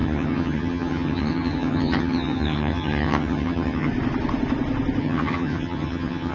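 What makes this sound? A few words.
engine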